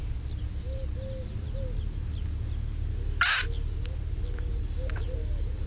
Luttons, UK - mole ... above ground ...
Mole ... above ground ... just a chance encounter ... parabolic ...
12 June 2014, 06:02